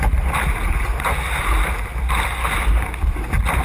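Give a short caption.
Water rushing and splashing along an A Class catamaran's hull as it sails upwind, with irregular slaps of spray. Wind buffets the boat-mounted microphone with a heavy rumble.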